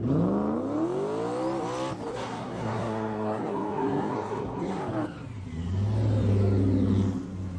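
Drag car's engine revving hard during a burnout at the starting line. The revs climb steeply, catch briefly about two seconds in, and are held high and steady. They drop at about five seconds to a lower, heavier drone as the car rolls through its tyre smoke.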